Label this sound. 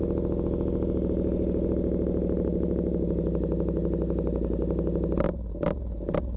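motorcycle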